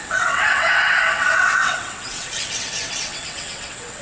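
A rooster crowing once, faint and distant.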